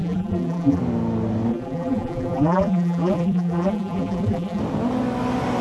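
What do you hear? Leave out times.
Drag race cars' engines revving.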